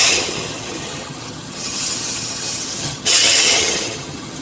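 A person breathing through the nose close to the microphone. There are two loud breaths, one at the start and one about three seconds in, each fading over about a second, with a fainter breath between them.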